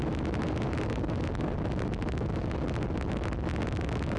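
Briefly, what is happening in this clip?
Twin Mercury outboard motors running at a steady high speed, mixed with heavy wind buffeting the microphone and the rush of spray from the wake.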